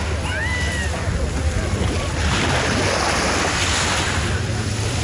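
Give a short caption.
Waves washing on a beach, with wind on the microphone and a steady low rumble underneath.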